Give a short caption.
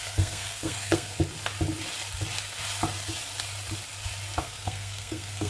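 Chopped onion sizzling in oil in a stainless steel frying pan while a wooden spatula stirs and scrapes it, with frequent small knocks of the spatula against the pan.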